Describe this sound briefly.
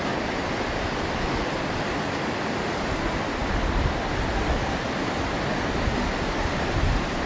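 Surf breaking over a rocky shore: a steady rush of waves.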